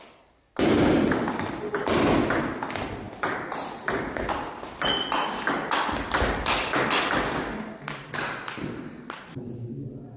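Table tennis ball being hit back and forth in a fast rally, a quick string of sharp ball clicks off the rackets and the table. It starts with a loud hit about half a second in and goes on until near the end.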